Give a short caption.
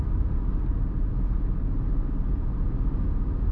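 Mercedes 190D 2.5 Turbo's OM602 five-cylinder turbodiesel running steadily at a road cruise, heard from inside the cabin with road noise, a steady low rumble without change.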